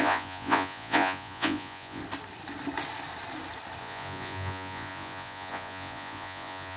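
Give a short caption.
Potatoes and peas frying in oil and masala paste in a kadhai, sizzling steadily.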